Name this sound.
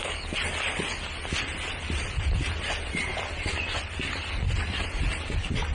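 wind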